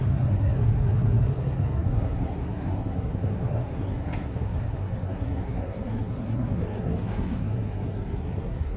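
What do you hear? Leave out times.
Alexander Dennis Enviro400 MMC double-decker bus heard from inside the passenger cabin while moving: a loud, low engine drone with a whine that repeatedly rises and falls in pitch as the bus speeds up, changes gear and slows.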